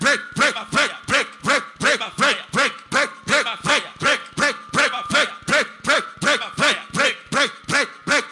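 A man's voice through a microphone, repeating one short shouted syllable in an even rhythm of about three a second. A faint steady tone sounds underneath.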